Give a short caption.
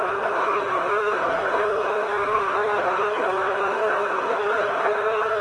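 Sound-equipped HO scale GE AC6000CW model locomotives playing a steady sixteen-cylinder turbo diesel engine sound through their onboard speakers.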